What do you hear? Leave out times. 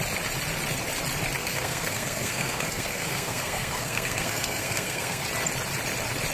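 Steady splashing and pouring of a jet of water spouting from a pipe and falling into a pond.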